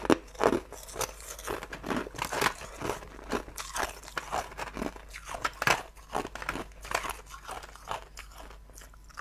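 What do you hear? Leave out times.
A person biting and chewing hard ice cubes.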